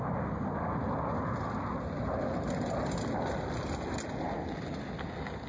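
Wind rumbling and buffeting on the microphone, a steady low rush, with a single sharp click near the end.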